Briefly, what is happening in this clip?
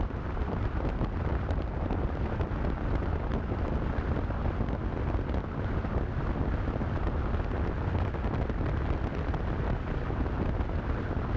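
Wind rushing over the microphone of a Suzuki Bandit motorcycle ridden at about 80 to 130 km/h: a loud, steady rush with the motorcycle's engine and road noise beneath it.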